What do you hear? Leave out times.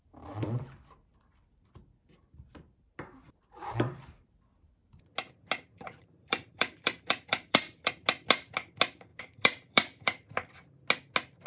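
Kitchen knife slicing king oyster mushrooms thinly on a wooden cutting board.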